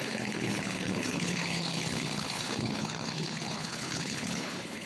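A classic car's engine running at low speed with a steady, low exhaust note as the car rolls slowly past.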